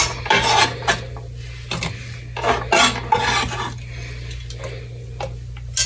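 Chef's knife blade scraping diced red onion across a wooden cutting board and off against the rim of a plastic blender cup. It makes a series of short rasping scrapes with quiet gaps between them.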